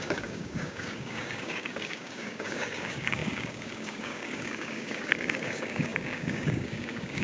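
Bicycle being ridden, with steady tyre and road noise and scattered light clicks and rattles.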